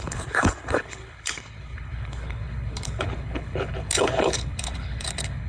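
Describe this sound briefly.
Small plastic pieces of a Miniverse miniature toy kitchen clicking and tapping as its tiny drawer, fridge and accessories are handled, in scattered sharp clicks over a low steady hum.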